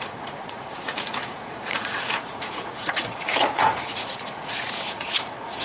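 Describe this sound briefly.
Hands handling cardstock and moving a pair of scissors on a tabletop: light paper rustling and scattered small taps.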